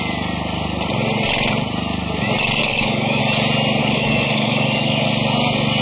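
A steady low machine hum under a noisy rubble-site background, with two short bursts of hiss about one and a half and two and a half seconds in.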